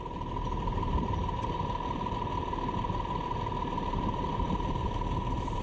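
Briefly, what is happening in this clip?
Heavy-truck diesel engines running steadily, with a steady high tone over the engine noise, while a loaded concrete mixer truck is winched back onto the road by a rotator wrecker.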